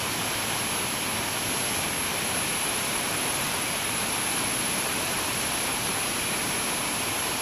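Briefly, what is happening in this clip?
Handmade kerosene-fuelled turbojet engine with a new 8+8-blade compressor wheel running steadily: a loud rushing roar with a high turbine whine.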